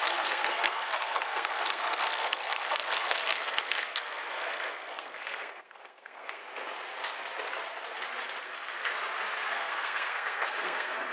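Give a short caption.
O scale model tram running along its track: a busy mechanical whir of its small motor and gears mixed with many quick clicks from the wheels on the rails.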